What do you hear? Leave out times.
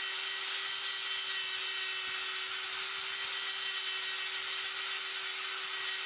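Handheld rotary tool with a carbide burr running at a steady speed and grinding into wood while carving.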